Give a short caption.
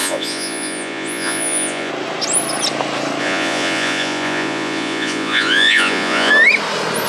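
Baby macaque giving high, thin cries.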